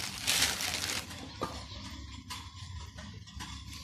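Clear plastic wrapping rustling and crinkling as it is handled, for about a second, followed by a few faint light clicks and taps.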